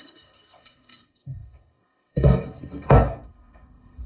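A ceramic plate set down on a kitchen countertop, with a soft bump and then two knocks; the sharp clack a little after three seconds in is the loudest.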